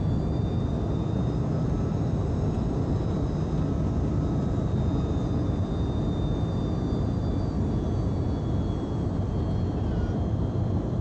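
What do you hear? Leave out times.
Steady cabin noise inside an Airbus A330-300 airliner on final approach: rushing air and engine noise, with a thin high whine that wavers slightly in pitch.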